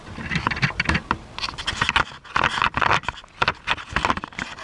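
Irregular clicks, knocks and scrapes of plastic handled close to the microphone: Lego pieces and the camera among them being pushed and bumped by hand.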